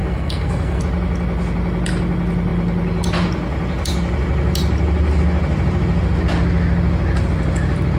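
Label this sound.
motor rumble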